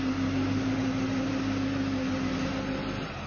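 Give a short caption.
Two diesel tractors, a red Fiat and a green Fendt, running hard under heavy load as they pull against each other in a tug-of-war, the engine pitch wavering up and down as they strain.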